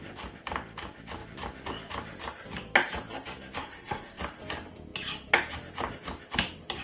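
Garlic being prepared by hand: a run of short, irregular rasping scrapes, with a few louder strokes in the second half.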